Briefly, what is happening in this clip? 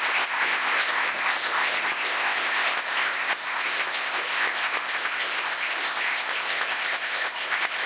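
Audience applauding steadily, many hands clapping together in a dense, sustained wash of claps.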